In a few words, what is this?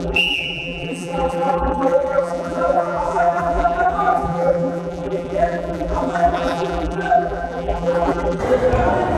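whistle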